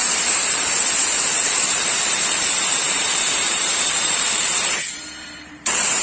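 Compressed air hissing loudly through a pneumatic venturi vacuum brake bleeder while its trigger is held, pulling a vacuum that draws fluid out of the brake system. The hiss cuts off about five seconds in and comes back briefly near the end.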